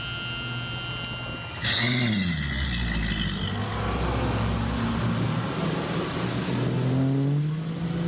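Mercury Pro XS outboard engine on a bass boat. A steady high whine for about two seconds, then the engine comes in loud, revving up and down, and climbs steadily in pitch near the end as the boat speeds up.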